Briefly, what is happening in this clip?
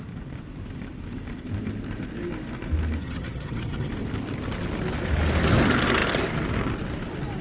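Lego Christmas train's electric motor and plastic wheels running along plastic track, heard from a camera riding on the train: a steady low rumble with swells of hiss now and then.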